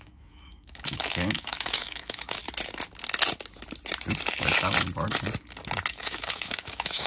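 Shiny foil wrapper of a Zenith football card pack being torn open and crinkled by hand, a dense crackling that starts about a second in.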